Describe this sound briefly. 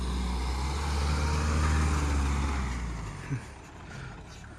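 Mahindra Thar's engine revving as the SUV drives through loose sand in four-wheel drive.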